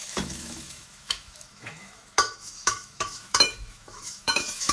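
Frying-pan sizzle that dies down about half a second in, then a run of sharp clinks and scrapes of a utensil against the pan and a container as the seared chicken and onions are spooned out, coming faster near the end.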